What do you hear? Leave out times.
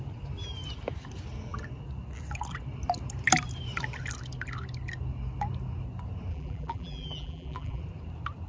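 Metal ladle dipping into a bucket of sugar water.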